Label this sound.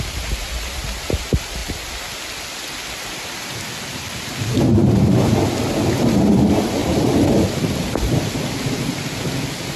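elk bugle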